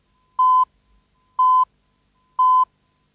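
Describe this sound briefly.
Countdown leader beeps.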